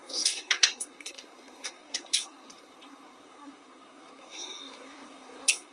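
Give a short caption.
Sharp metal clicks and clinks of a pry tool working the rear main oil seal out of a Moto Guzzi V7 700's crankcase.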